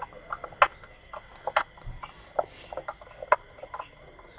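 Screwdriver turning a screw out of a miter saw's plastic belt cover: scattered, irregular small clicks and ticks of the metal tip working in the screw head against the plastic.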